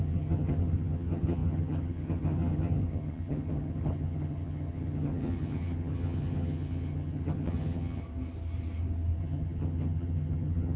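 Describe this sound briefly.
E205-series electric commuter train running, heard from its rear cab: a steady rumble of wheels and running gear with a faint steady whine.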